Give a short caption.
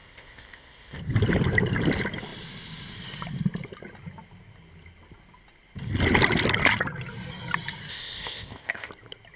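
A scuba diver breathing through a regulator underwater.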